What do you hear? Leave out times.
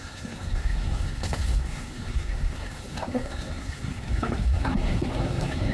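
Cooking at a wood-fired clay hearth: scattered clinks and knocks of metal pans, a tray and utensils over a faint hiss of the open fire.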